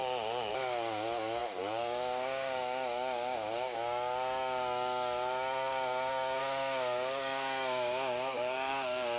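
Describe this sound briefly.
Stihl 070 two-stroke chainsaw running at full throttle while ripping ulin (ironwood) timber lengthwise into planks, its pitch wavering under the load of the cut.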